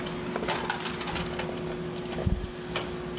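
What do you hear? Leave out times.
Onions and peppers sizzling in hot oil in a frying pan, with a few light knocks and a steady low hum underneath.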